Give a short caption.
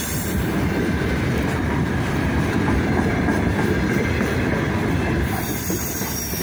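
Freight train of open gondola wagons rolling past close by, its steel wheels on the rails making a steady rumble.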